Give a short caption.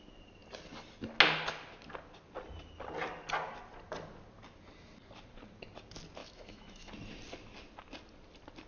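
Close-miked mouth sounds of a person chewing fatty pork curry and rice: wet smacks and clicks at irregular intervals.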